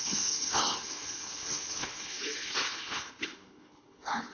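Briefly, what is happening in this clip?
Loud, steady hiss of a tool cutting through a Sea-Doo Spark's exhaust pipe, with a few sharp knocks.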